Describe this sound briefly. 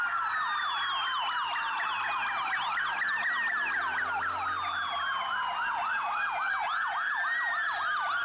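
Several police sirens wailing.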